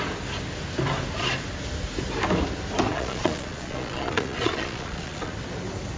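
Chicken pieces sizzling in a large kadai while a long metal ladle stirs them, scraping and knocking against the pan a dozen or so times at uneven intervals.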